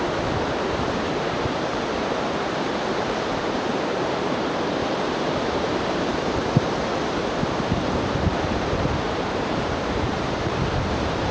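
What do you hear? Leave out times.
Surf breaking along a sandy beach, a steady wash of noise, with wind gusting on the microphone.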